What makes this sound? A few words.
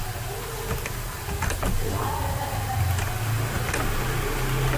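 computer mouse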